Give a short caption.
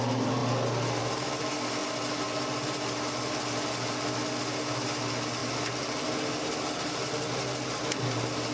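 Jet bandsaw switched on with a newly wired paddle switch, which works.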